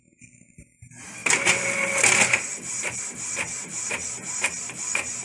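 Epson L3210 EcoTank inkjet printer printing a test page. It starts up loudly about a second in, then runs with a steady whine and a regular click about twice a second as the print head travels back and forth.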